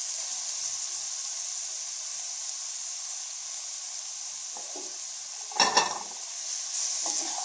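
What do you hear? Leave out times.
Grated bottle gourd frying in hot ghee in a metal kadhai: a steady sizzle.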